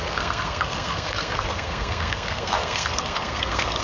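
River water running and rippling steadily, with a low rumble underneath and scattered small ticks.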